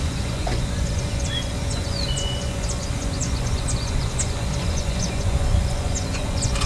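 Outdoor ambience: birds chirping with many short, high calls scattered throughout, over a low steady rumble and a faint steady hum.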